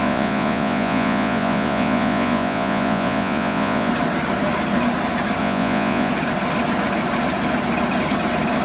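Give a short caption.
1976 Ford F800 grain truck's 391 gas V8 idling steadily.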